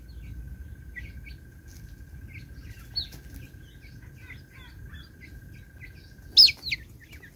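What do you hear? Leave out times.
Birds chirping and twittering.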